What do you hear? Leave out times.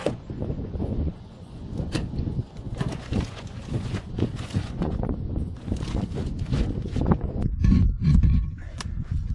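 Plastic tarp boat cover rustling and crinkling as it is pulled off.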